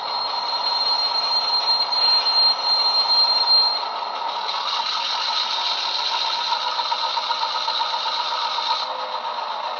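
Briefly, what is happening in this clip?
Model Irish Rail 121 class diesel's DCC sound decoder playing its EMD engine sound through the loco's small speaker, together with the model's wheels rattling over the track.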